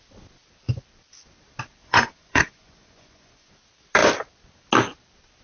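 Scattered light taps and clicks of plastic, about eight in all, the two loudest about halfway through: a round ink pad being picked up and dabbed onto a clear stamp in a stamp positioning platform.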